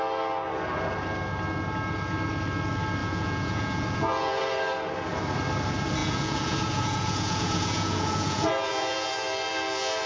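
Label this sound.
train horn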